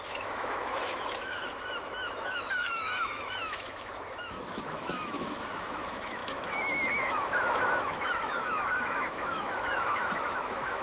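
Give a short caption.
A flock of birds calling.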